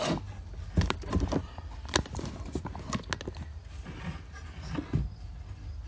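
Irregular handling knocks, taps and scrapes: a wooden walking stick being moved about and set down on a workbench board, with the camera being handled. No power tool is running.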